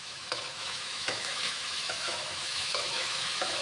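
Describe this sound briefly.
Chicken and mushrooms sizzling in hot oil in a wok while a metal spatula stirs them, scraping and clicking against the pan now and then.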